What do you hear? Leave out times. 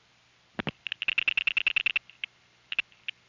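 Rotary dial pulses heard on a telephone line.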